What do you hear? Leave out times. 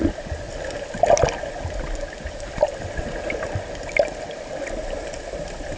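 Underwater sound heard from just below the sea surface: muffled sloshing of water with scattered sharp clicks and knocks.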